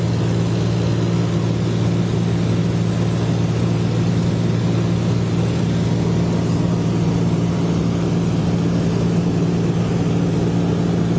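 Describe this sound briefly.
Light aircraft's engine and propeller droning steadily, heard inside the cabin in cruise flight.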